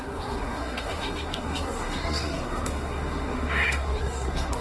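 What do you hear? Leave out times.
Bee-eaters giving short, scattered chirping calls, sometimes a few in quick succession, over a steady low hum.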